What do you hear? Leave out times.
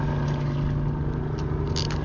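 Boat outboard motor running steadily at trolling speed, a low, even hum.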